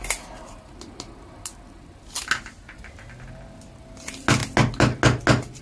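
A few soft clicks and rustles of handling, then about five quick, sharp knocks in about a second from a Tombow liquid glue bottle being worked to get glue out; the bottle is empty.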